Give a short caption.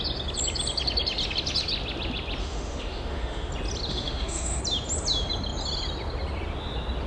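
Several songbirds singing in quick, chirping phrases over a steady low outdoor background rumble.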